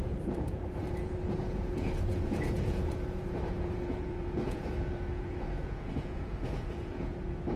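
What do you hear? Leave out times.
Running sound inside JR West 115-series motor car KuMoHa 115-1513 cruising at steady speed. A steady traction-motor hum sits over the rumble of the wheels, with wheels clicking over rail joints.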